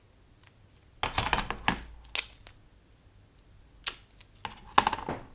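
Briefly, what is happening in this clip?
Pliers and small parts being handled and set down on a workbench cutting mat.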